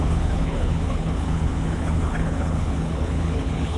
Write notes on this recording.
On a passengers ferry from Klaipeda to Smiltyne. Sennheiser Ambeo headset recording.